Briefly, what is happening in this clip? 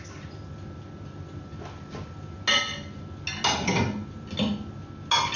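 Glasses, plates and cutlery clinking and knocking as a dishwasher is unloaded, in many separate strikes.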